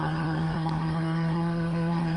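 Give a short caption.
ATV engine running under way on a trail.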